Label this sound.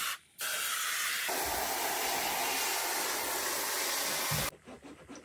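paint sprayer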